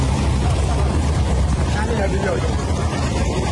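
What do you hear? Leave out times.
Speedboat engine running at speed.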